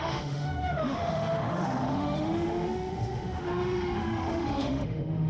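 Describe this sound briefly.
Drift cars, BMW 3 Series coupes and a Corvette, sliding through the corner one after another. Their engines rev up and drop back again and again on the throttle, and the tyres screech in long loud bursts as the cars go sideways.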